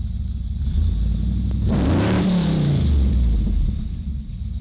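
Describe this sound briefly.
GM 350 crate small-block V8 idling steadily through a 3-inch single exhaust and Magnaflow muffler.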